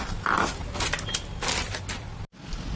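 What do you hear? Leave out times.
Hard plastic clicks and knocks of a canister pencil sharpener being handled.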